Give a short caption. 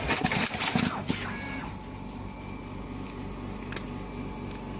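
LM 5000SSA automatic stretch-film tray wrapping machine running with a steady motor hum.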